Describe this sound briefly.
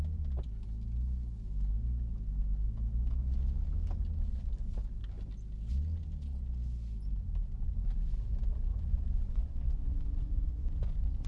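BMW M52/S52 straight-six engine heard from inside the E36's cabin, pulling away at light throttle through the low gears.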